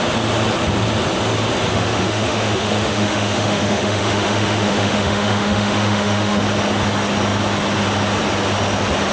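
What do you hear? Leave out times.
The Twin Otter's two Pratt & Whitney PT6A turboprop engines and propellers, heard from inside the cockpit: a loud, steady drone with a beating propeller hum.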